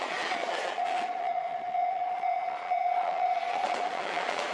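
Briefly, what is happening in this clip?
A Japanese level-crossing warning bell rings steadily while a ten-car Sotetsu 9000 series electric train runs past over the crossing.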